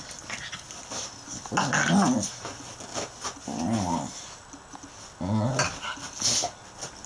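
Staffordshire bull terriers play-fighting: growls in three short bouts, with scuffling in between.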